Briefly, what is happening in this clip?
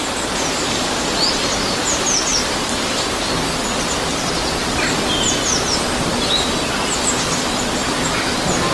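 Outdoor ambience: scattered bird chirps and calls over a steady background noise with a faint low hum.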